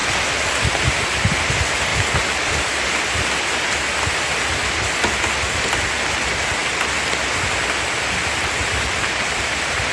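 Steady rain falling in the woods: a constant, even hiss, with a few soft low thumps a second or two in.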